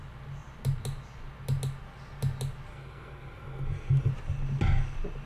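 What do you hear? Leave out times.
Computer mouse clicking, about a dozen sharp clicks spaced irregularly.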